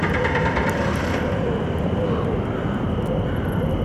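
Outdoor ambience of steady, low traffic rumble. A tonal whine of several steady pitches fades out after about a second and a half.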